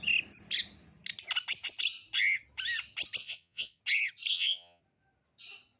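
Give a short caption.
Long-tailed shrike (cendet) singing.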